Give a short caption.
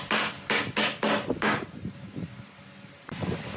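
Hammer striking nails into pallet wood, in short runs of several quick blows with pauses between.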